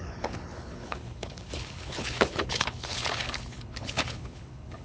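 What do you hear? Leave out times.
Papers being handled on a desk.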